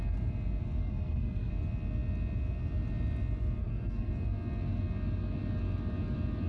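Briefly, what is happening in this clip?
Cabin noise of a Boeing 737-800 on takeoff: its two CFM56-7B engines at takeoff thrust give a loud, steady drone over a heavy rumble from the wheels on the runway.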